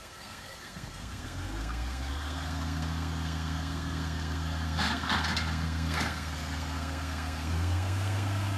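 A heavy engine starts about a second in and settles into a steady low idle, then is throttled up to a higher steady speed near the end. A few short, sharp noises sound about halfway through.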